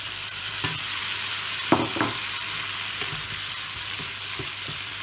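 Diced fresh tomatoes dropped into hot olive oil and onions in a frying pan, sizzling steadily as they are stirred with a wooden spatula. Two knocks about two seconds in.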